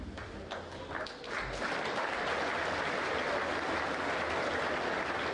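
A large audience of schoolboys applauding in a big hall after a haka: scattered claps at first, filling out into steady applause about two seconds in.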